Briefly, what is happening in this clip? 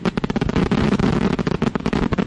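Dense, continuous barrage of firework shells firing from mortar tubes at close range, launch bangs following one another with no pause: the closing finale of a pyrotechnic display.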